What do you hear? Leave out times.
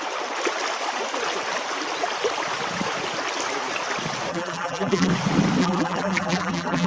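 Small, shallow creek burbling steadily over stones.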